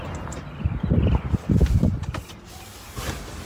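Irregular low bumps and rustles from a handheld phone being moved around inside a car, loudest between about a half and two seconds in.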